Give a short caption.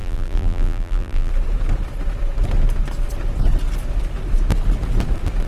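A vehicle running off-road, heard as a heavy, unbroken low rumble with scattered sharp ticks throughout.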